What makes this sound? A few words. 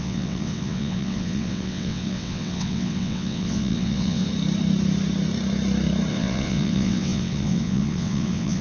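background noise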